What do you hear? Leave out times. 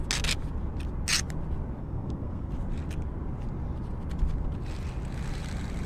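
Salt-water-damaged spinning reel being cranked, its insides scraping and grinding as the handle turns.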